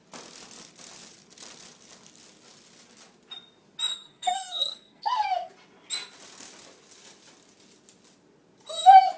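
German Shorthaired Pointer whimpering: a few short high whines that slide down in pitch, the loudest near the end, with brief squeaky notes between them. Before the whines comes a stretch of soft rustling.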